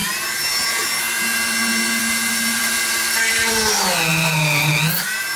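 Dremel rotary tool with a small drill bit running at high speed, drilling pilot holes into very hard wood for screw-in hooks. A steady high whine whose pitch sags twice, near the start and again about four and a half seconds in, then recovers.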